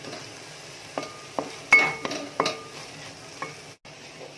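Wooden spatula stirring sliced onions and green chillies frying in oil in an aluminium pot: a soft sizzle and scraping, with several knocks of the spatula against the pot that ring briefly, mostly between one and three seconds in. The sound cuts out for an instant near the end.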